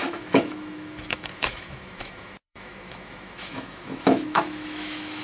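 Handling knocks and clicks as the cushion is worked off an aluminium laptop stand: several sharp knocks at irregular moments, two of them followed by a low ring that lingers about a second, and a short scraping rub near the end.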